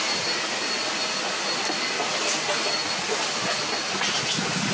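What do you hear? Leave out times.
Puppies nursing from their mother.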